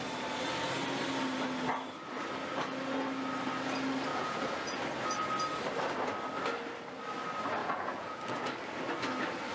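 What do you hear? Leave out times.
Heavy diesel construction machinery running: a Cat 352F excavator and a wheel loader working.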